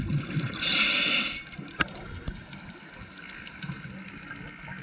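Scuba breathing through a regulator underwater. Exhaled bubbles gurgle at the start, then an inhalation hisses steadily through the regulator about a second in, for under a second, followed by quieter bubbling.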